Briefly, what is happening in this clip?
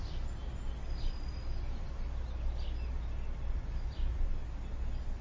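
Steady low background rumble with frequent short, high chirps from small birds.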